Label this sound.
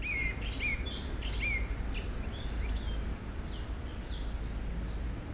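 bird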